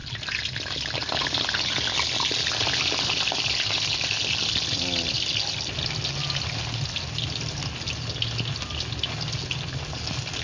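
Dồi pork sausage deep-frying in hot oil in a wok: a steady sizzle full of fine crackles. The sizzle starts as the sausage goes into the oil and eases off a little near the end.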